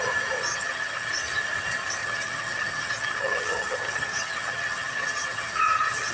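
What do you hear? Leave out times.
A straw-and-ember fire crackling faintly as it is stirred with a pole, under a steady high-pitched whine.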